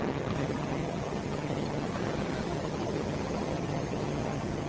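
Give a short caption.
Ocean surf washing in and breaking at the shoreline, a steady wash that swells several times as waves come in.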